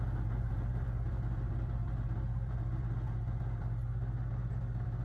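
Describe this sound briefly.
Small Komatsu crawler bulldozer's diesel engine running steadily as it pushes soil.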